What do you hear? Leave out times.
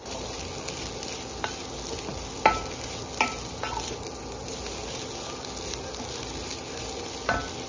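Fried rice sizzling in a pot while a wooden spatula stirs and scrapes through it.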